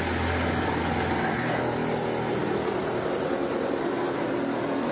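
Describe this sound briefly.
Reciprocating saw cutting across the sheet-steel floor of a pickup bed. It is loud and steady.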